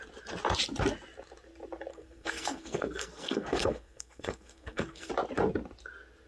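Cardboard shipping box being handled and turned over in the hands: an irregular run of scrapes, rubs and light knocks on the cardboard, the loudest near the end.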